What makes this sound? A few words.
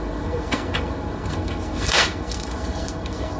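packing tape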